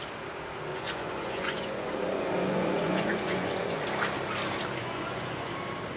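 Water splashing and dripping in a plastic basin as a small poodle is washed by hand, in many short splashes. A low rumble swells and fades around the middle.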